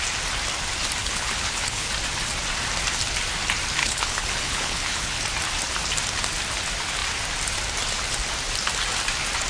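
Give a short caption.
Steady rain, a dense even hiss of falling water peppered with many small drop ticks.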